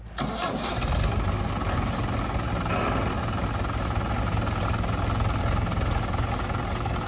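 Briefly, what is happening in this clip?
Diesel engines of two Mahindra tractors, a 415 DI and a 575, chained back to back and running under load in a tug-of-war pull.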